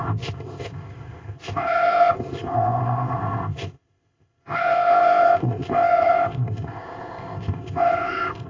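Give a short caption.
Cricut Maker 3 cutting machine working through its pen-marking and scoring pass.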